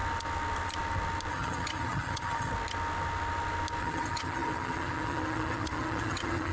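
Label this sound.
computer mouse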